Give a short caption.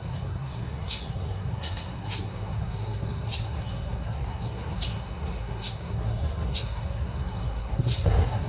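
Birds chirping in short, repeated high calls over a steady low rumble.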